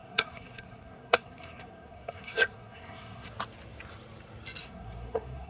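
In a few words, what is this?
food dish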